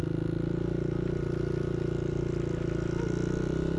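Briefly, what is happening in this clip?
Small dirt bike engine running steadily close by, its pitch rising and falling as the throttle opens and closes.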